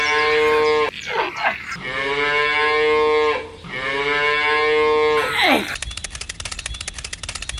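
Cattle mooing: three long, level moos of about a second and a half each, with short falling sweeps between them. From about five and a half seconds in, a fast, even ticking takes over.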